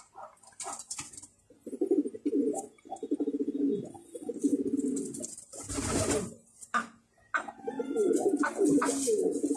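Hen making long runs of low, pulsed crooning calls while straining to lay an egg. A short burst of noise comes about five and a half seconds in, followed by a sharp click.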